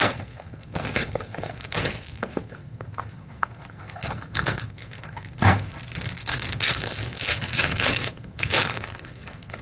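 A foil trading card pack wrapper being torn open and crinkled by hand, in irregular sharp crackles that are busiest a little past the middle.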